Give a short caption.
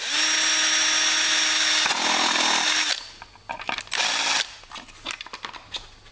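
Cordless drill with a step cutter boring holes through a vacuum-formed plastic case: a few short bursts.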